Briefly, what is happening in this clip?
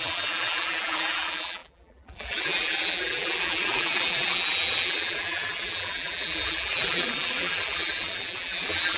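Ryobi cordless drill spinning a bristle brush attachment against upholstery fabric: a steady high motor whine over a rough scrubbing noise as the pre-treatment is agitated into the sofa.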